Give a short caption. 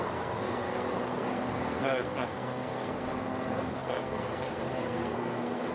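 A pack of Rotax Micro Max two-stroke kart engines racing, many engine notes overlapping and rising and falling in pitch.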